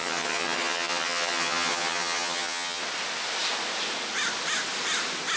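Ocean surf washing steadily on the shore, loudest in the first half. From about three and a half seconds in, a crow gives a run of five or six short calls.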